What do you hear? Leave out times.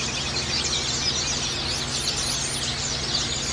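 A flock of white-eyes (pleci, Zosterops) chirping and twittering in a dense, unbroken chorus of short high notes, over a steady low background noise.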